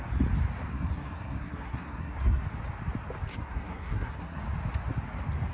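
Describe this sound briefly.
Footsteps and low thuds of wind and handling on the microphone of a camera carried while walking on a sidewalk.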